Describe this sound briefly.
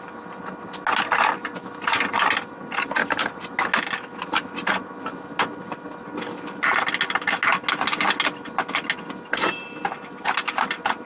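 Metal hand tools and small hardware clinking and knocking against one another and the wooden cabinet as they are handled and hung up: many sharp, irregular clicks and clanks.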